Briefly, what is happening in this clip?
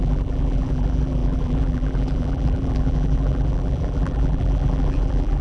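Steady engine and road noise heard inside a semi-truck's cab while driving on the highway.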